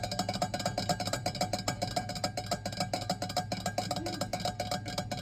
Sound effects > Human sounds and actions
Tapping waterbottle sound